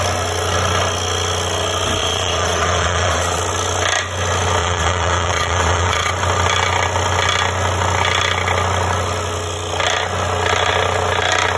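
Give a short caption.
DeWalt 16-inch scroll saw running with a steady motor hum while its reciprocating blade cuts a thick wooden spoon blank.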